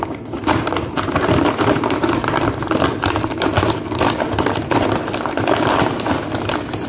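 Clear plastic bag of brown sugar crinkling and crackling continuously as it is opened and handled.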